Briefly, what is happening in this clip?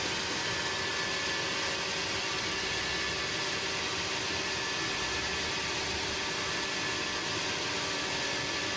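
Band sawmill running steadily, a continuous machine sound that holds an even level with no cut-in or change.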